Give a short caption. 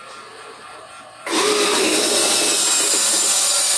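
Hobby servo motors in an InMoov humanoid robot's arm and hand whirring as the arm swings down and the hand comes up to the chest.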